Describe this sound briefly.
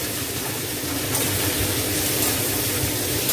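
Chopped vegetables sizzling and frying in hot tempered oil in a pan as they are stirred.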